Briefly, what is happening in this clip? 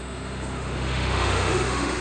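Motor scooter passing close by.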